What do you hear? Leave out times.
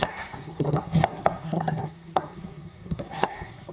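Chef knife cutting raw butternut squash into cubes on a wooden cutting board.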